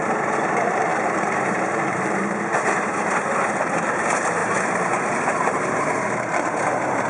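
Heavy engine of a tracked military vehicle running steadily under load as it climbs onto a small car and rolls over it, crushing it, with the noise of its tracks.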